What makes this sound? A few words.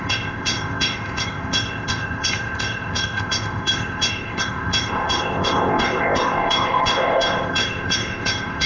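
crossing bell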